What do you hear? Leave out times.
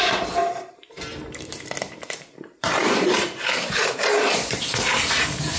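Irregular scraping and rubbing of a kitchen utensil against cookware.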